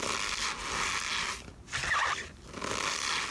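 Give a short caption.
Dry floral foam packed in cornstarch being squeezed and crumbled by hand.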